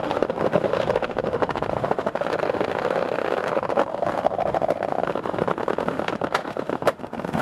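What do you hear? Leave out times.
Skateboard wheels rolling over brick pavers, a steady rumble with a rapid clatter from the paver joints. Sharp board pops and landings cut through it a few times.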